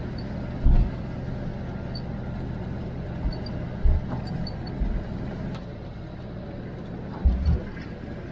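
Safari vehicle driving on a dirt track: a steady low engine and road rumble, with three short low thumps spread through it.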